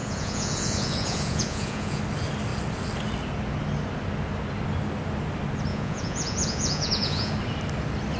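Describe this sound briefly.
Songbirds singing in short repeated phrases several times over the steady rush of stream water.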